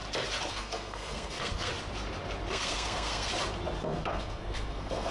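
White cardboard packaging being handled: flaps folded back and an insert slid out, rubbing and scraping with several sharp clicks, including one longer scrape a little past the middle.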